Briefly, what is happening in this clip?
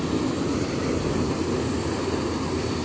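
Corn combine harvester running loud and steady as it works through standing corn: an engine drone with a thin steady high whine above it.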